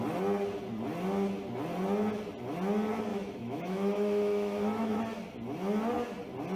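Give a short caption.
Kove 400cc water-cooled inline-four motorcycle engine, run bare on a display stand through its exhaust, being revved in a dozen or so quick throttle blips, each rising and falling in pitch.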